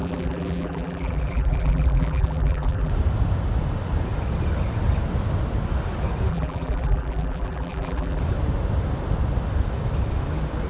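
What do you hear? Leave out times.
Surf washing onto the beach with wind buffeting the microphone.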